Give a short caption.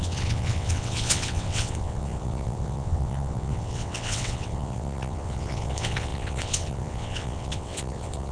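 Hand pruning of a sweet lemon bush: scattered faint clicks of shears snipping twigs.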